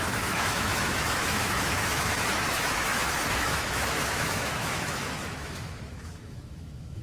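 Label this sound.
audience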